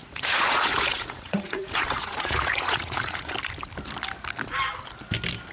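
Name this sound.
water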